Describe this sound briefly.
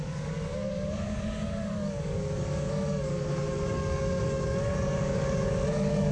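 FPV quadcopter's brushless motors and propellers whining steadily at low, even throttle, several close pitches together.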